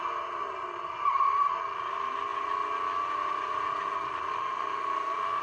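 Battery-powered toy monster truck running with its wheels spinning in place: a steady whir from its small drive motor and gears, stepping up in loudness about a second in.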